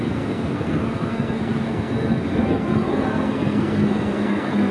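Mumbai suburban electric local train (EMU) moving slowly along a station platform, heard from its open doorway: a steady rumble of wheels and running gear. A low motor hum drops slightly in pitch about three and a half seconds in.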